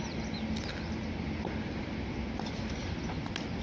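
Open-air background hum with a few short, sharp knocks. The last, near the end, is a wooden cricket bat striking a tennis ball, a shot that goes for four runs.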